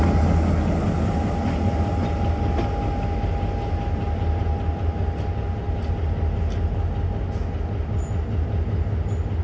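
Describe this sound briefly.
Diesel locomotive of a passenger train running with a steady low engine hum.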